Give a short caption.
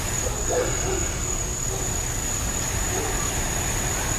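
Insect trilling steadily at a high pitch, over a low rumble.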